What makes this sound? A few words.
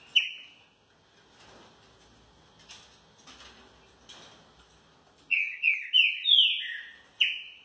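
songbird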